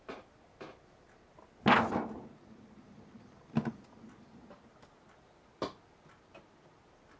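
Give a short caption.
A cat moving inside a wooden cabinet against a clear plastic sheet: scattered light taps and knocks.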